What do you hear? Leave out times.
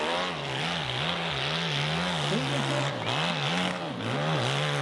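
Hill-climb motorcycle engine revving hard under full load on a steep dirt slope. Its pitch rises and falls again and again with the throttle, with a few sudden breaks.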